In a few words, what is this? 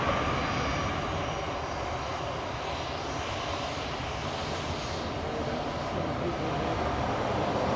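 jet airliner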